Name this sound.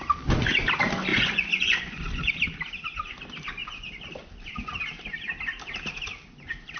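chicken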